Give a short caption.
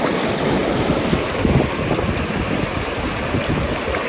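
River current rushing steadily.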